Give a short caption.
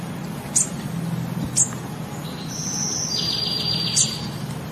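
Short high chirps repeating through.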